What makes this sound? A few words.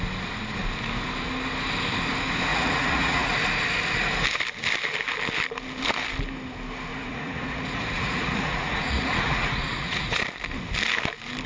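jet ski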